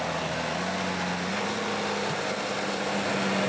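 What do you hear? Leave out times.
Case IH Magnum tractor's diesel engine running hard under full load as it drags a tractor-pulling sled.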